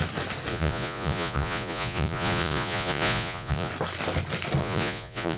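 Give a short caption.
Crinkly packaging being handled and pulled apart.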